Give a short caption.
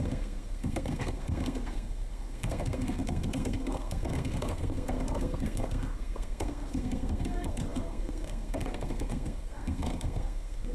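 Typing on a computer keyboard: quick runs of key clicks with short pauses between them, as terminal commands are entered.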